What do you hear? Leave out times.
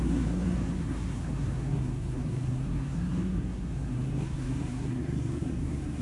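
Quad bike engine running as it is ridden, its pitch rising and falling as the throttle is opened and eased off.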